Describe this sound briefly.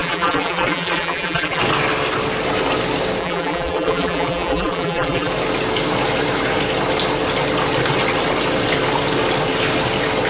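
Bathtub tap running, water rushing steadily into the tub, with a faint steady tone under the rush.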